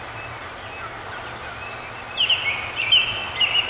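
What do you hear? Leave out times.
Songbirds singing at dawn.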